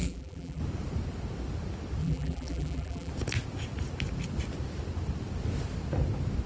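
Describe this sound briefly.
Scattered sharp plastic clicks from small lip gloss tubes and caps being handled and opened.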